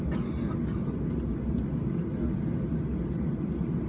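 Cabin noise inside a Boeing 737-800 from a seat over the wing: a steady low rumble of the CFM56 engines running at low power on the ground before takeoff. A brief hiss about half a second in.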